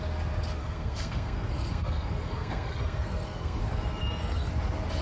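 Diesel engine of a Nissan Diesel truck-mounted mobile crane running with a steady low rumble as the crane creeps down a steep incline.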